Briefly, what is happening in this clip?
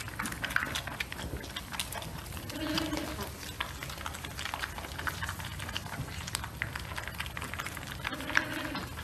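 Sheep bleating softly.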